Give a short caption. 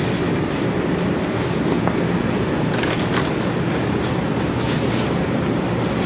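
Steady low engine hum and rumble from harbour vessels.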